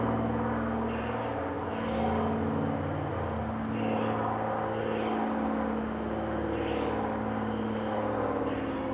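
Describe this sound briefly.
A steady mechanical drone made of several stacked tones that shift slightly in pitch now and then, like a distant engine.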